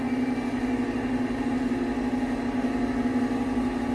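Passenger lift car travelling upward: a steady hum with several steady tones, the car's ventilation fan plainly noticeable.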